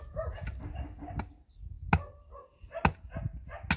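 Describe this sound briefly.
Hand axe chopping the edge of a scrap wooden board held upright.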